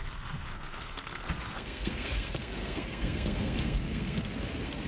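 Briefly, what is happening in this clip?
Hard rain mixed with small hail drumming on a car's roof and windshield, heard from inside the car, a steady hiss peppered with many sharp ticks of stones striking.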